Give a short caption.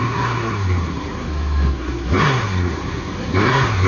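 Yamaha FZ6 Fazer's 600 cc inline-four starting.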